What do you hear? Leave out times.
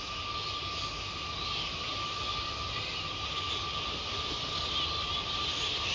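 A roosting colony of fruit bats squabbling.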